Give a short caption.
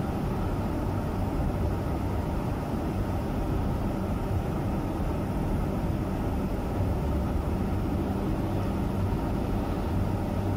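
Steady low background rumble with a faint hum, unchanging and without distinct events.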